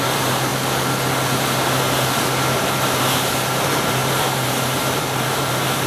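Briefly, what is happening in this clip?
A steady low machine hum with a faint high whine, under an even hiss, holding the same level throughout.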